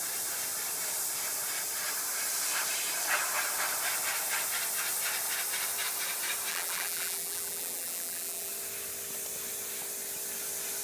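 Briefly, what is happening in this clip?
Pressure washer jet blasting a weathered wooden lattice fence to strip it before refinishing: a steady loud hiss of high-pressure water over the machine's steady hum, swelling louder a few times as the spray works the wood.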